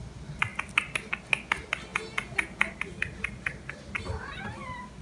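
A Ragdoll cat chewing oat cat grass: a quick, even run of crisp clicks, about five a second, that stops a little past halfway. A faint short meow follows near the end.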